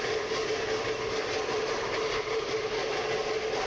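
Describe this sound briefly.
Narrow-gauge steam train running, heard from a passenger carriage, with the steady clatter of its wheels on the rails.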